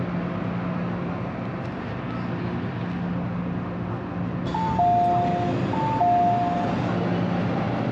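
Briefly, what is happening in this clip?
Cabin noise of an MTR M-Train electric multiple unit as it comes to a stop, a steady running hum.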